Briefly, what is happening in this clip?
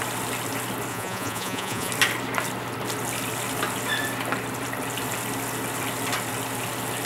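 Kitchen faucet's pull-out spray head running steadily, its spray of water falling onto a bathing macaw and into a stainless steel sink. A low hum sits underneath, and a few small clicks or knocks sound over the spray.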